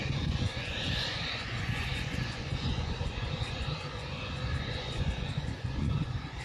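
Jet aircraft engine running steadily, a faint high whine over a low rumble, with uneven wind buffeting the microphone.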